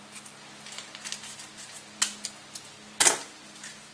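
Kitchen scissors snipping open a cheese-sauce packet, with a few small clicks and a sharp knock a little after three seconds in, over a steady low hum.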